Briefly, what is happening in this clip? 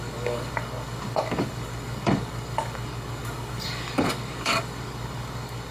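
A squeezed plastic glue bottle and a plastic tub being handled: about five short clicks and taps.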